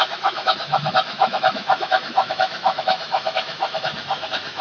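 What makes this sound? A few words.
model train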